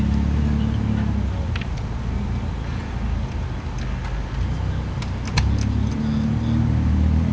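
A vehicle engine idling with a steady low hum, with a few light metallic clinks, the sharpest of them about two-thirds of the way through.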